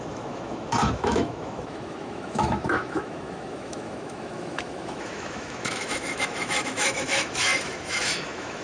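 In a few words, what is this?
scraping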